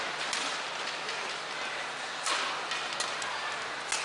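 Badminton rackets striking the shuttlecock during a rally: three sharp cracks about two seconds apart, with a few fainter ticks between them, over the hall's steady background noise.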